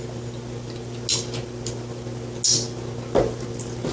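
Lips smacking and popping after a spoonful of supplement: a few short wet pops, the loudest a little past halfway, then a dull knock near the end.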